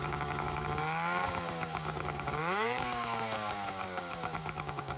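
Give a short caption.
Brand-new Hangkai 12 hp two-stroke outboard motor (a Tohatsu copy) running on its stand.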